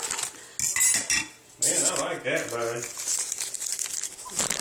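Hard objects being handled, clattering and clinking, with a cluster of sharp ringing clinks about a second in and a rustling burst near the end.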